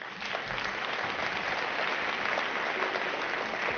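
Audience applauding: many hands clapping, building up quickly over the first second and then holding steady.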